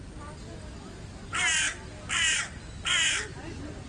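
A crow cawing three times in quick succession, starting about one and a half seconds in, over a steady low background rumble.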